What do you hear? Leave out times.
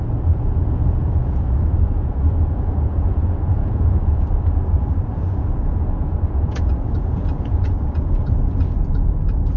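Cabin noise of a GMC SUV pulling away and driving at speed.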